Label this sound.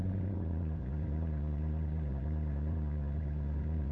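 truck exhaust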